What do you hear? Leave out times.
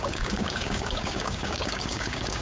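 Steady rain falling, with water trickling and pouring and many small drips.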